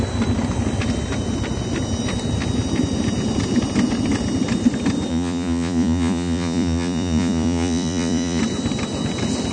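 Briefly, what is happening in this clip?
7¼ inch gauge miniature steam locomotive running along the track, heard from the driver's seat just behind the boiler: steady steam hiss and working noise with the wheels clicking over the rails.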